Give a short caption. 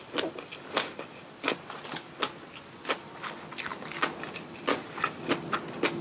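A person chewing and crunching food close to the microphone: a long run of small wet, crisp clicks.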